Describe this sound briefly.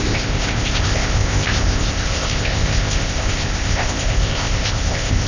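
Heavy rain pouring steadily.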